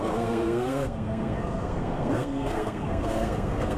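2005 Kawasaki KX250 single-cylinder two-stroke motocross engine revving hard under changing throttle, its pitch wavering up and down. A little past halfway the revs drop briefly and then climb again.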